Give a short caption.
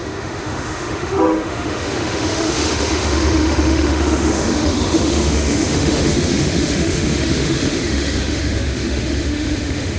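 A CN freight train passing close by.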